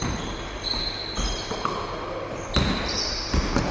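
Basketball game on a wooden gym floor: sneakers squeaking in short high chirps, with a ball bouncing and the knock of footfalls.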